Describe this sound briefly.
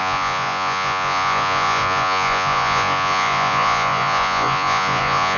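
Countertop food processor motor starting up and running steadily, kneading stiff bagel dough with butter just added.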